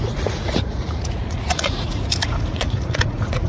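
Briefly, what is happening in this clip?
A dog mouthing and sniffing right at the microphone.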